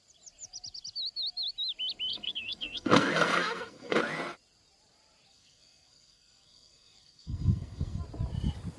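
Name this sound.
drill, birds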